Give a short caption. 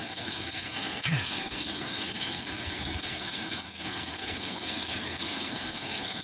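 A flock of swiftlets chirping around their nesting house: a dense, continuous twittering of many high, short chirps.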